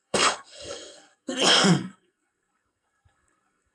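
A person coughing and clearing their throat: two rough bursts about a second apart.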